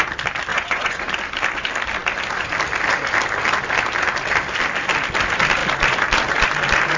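Applause: many hands clapping in a dense, steady patter that starts suddenly and keeps up without a break.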